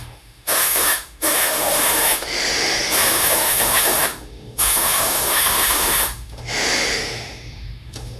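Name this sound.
aerosol spray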